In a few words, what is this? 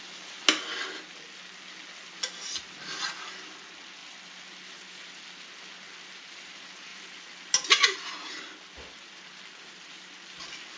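frying pan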